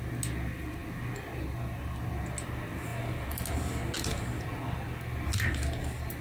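Light clicks and taps of a plastic toy shell and its wires being handled on a workbench, with one louder knock about five and a half seconds in, over a steady low hum.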